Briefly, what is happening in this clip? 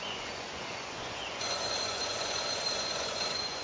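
Payphone ringing.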